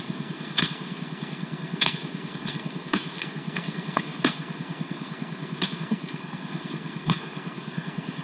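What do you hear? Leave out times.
Axe chopping into a wooden pole.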